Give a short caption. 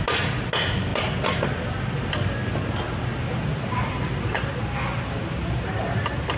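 Sharp metallic clinks of steel gears and shafts being handled and fitted inside a Kubota B6001 tractor's open transmission case.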